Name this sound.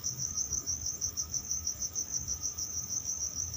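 insect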